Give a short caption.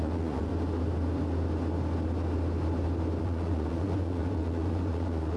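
Steady low hum of a running TIG welding machine during a small tack weld on a steel pin, with a few faint ticks scattered through it.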